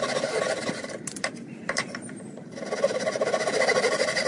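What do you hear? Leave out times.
Handsaw cutting a pine board, runs of rasping back-and-forth strokes with short pauses between them.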